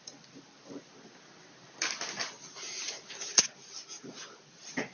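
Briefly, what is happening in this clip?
Handling noise as a handheld camera is moved close over a 3D-printed plastic piece: rustling and small clicks.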